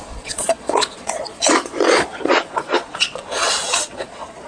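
Hand-eating sounds: fingers squishing and mixing rice with chicken curry on the plate, then chewing a mouthful, heard as a string of short wet clicks and squelches.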